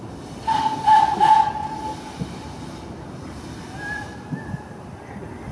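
Narrow-gauge steam locomotive's whistle blowing one steady, hissy blast of about a second and a half, a second or so in, then a fainter, shorter toot about three and a half seconds in.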